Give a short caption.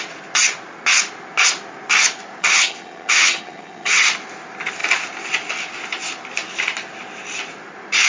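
A freshly sharpened knife slicing through a sheet of paper in a paper-cutting test of the edge.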